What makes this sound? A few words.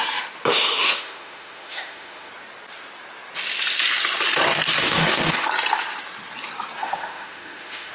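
knife chopping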